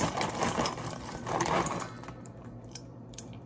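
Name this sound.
plastic bag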